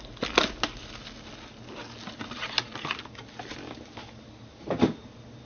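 A foil-wrapped trading card pack and its cardboard box being handled and opened, crinkling and crackling in short bursts, with the loudest sharp crackle near the end.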